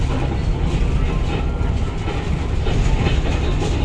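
City bus in motion heard from inside the cabin: a loud, steady low rumble of engine and road with light rattles from the bus body and fittings.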